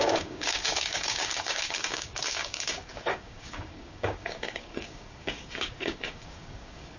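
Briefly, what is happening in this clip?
Thin plastic zip bags of round resin diamond-painting drills crinkling as they are handled and emptied into a small plastic pot.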